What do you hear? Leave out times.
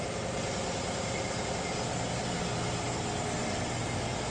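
Minneapolis Moline engine just started from cold, running steadily at warm-up idle.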